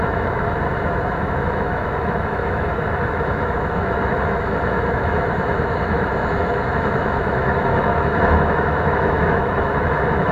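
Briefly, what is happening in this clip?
Polaris Sportsman 570 ATV's engine running steadily as the ATV rides along a dirt trail.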